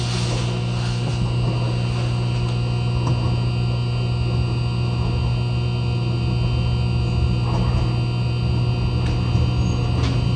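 Steady low electrical hum from the onboard equipment of a stopped JR 103 series 1500 electric car (Moha 102-1512), with a brief hiss about half a second in. Near the end a louder rumble builds, as a train approaches.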